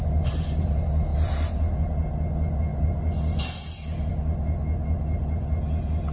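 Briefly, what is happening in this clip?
An EMD SD70ACe diesel-electric locomotive's two-stroke V16 engine runs with a deep rumble.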